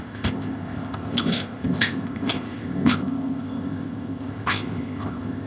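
A person eating by hand: soft squelching of fingers in rasam rice on a steel plate, and chewing. A few faint, sharp clicks are spread through.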